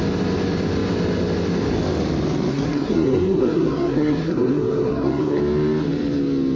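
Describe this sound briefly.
Mini GP 140 race bike's engine heard from onboard, with the throttle blipped over and over so the revs rise and fall quickly.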